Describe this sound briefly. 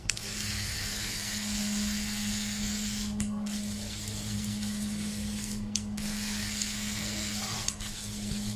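Single Lego electric motor and its small gear train running steadily with a low hum, driving all six wheels of a Lego multi-axle model, with a few sharp clicks.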